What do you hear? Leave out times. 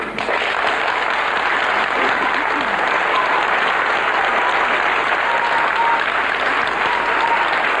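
Audience applause.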